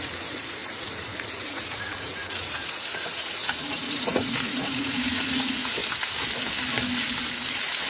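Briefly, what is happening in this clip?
Masala-coated sardines sizzling steadily as they shallow-fry in hot coconut oil in a pan.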